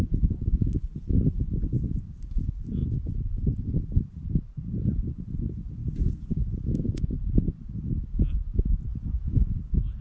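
Wind buffeting the microphone: an irregular, gusting low rumble that starts abruptly and keeps rising and falling throughout.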